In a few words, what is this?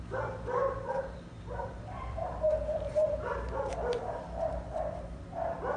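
dog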